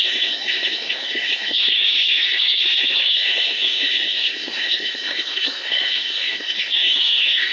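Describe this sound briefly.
Chorus of marsh animals calling.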